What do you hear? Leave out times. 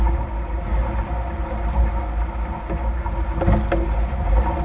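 Wind buffeting the microphone over the steady rush of water past the hulls of a Nacra F18 racing catamaran sailing at speed, with a steady hum underneath.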